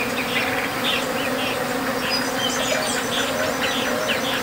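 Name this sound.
insect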